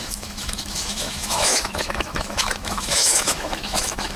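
Close-miked eating sounds of braised pork knuckle: wet chewing, smacking and soft clicks, with two louder, noisier sounds about one and a half and three seconds in.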